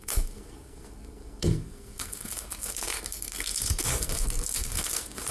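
Plastic shrink wrap on a CD case being cut open with a knife and peeled off: a couple of sharp clicks in the first two seconds, then steady crinkling and tearing of the plastic foil from about two seconds in.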